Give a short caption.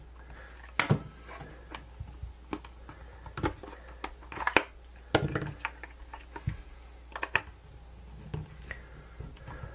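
Irregular small clicks, taps and scrapes as a screwdriver works the screws on the hard plastic case of a Fluke 87 V multimeter and the meter is handled.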